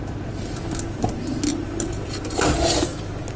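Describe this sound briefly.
Glass pot lid clanking against the rim of a steel cooking pot as it is lifted and slid off: a sharp clank.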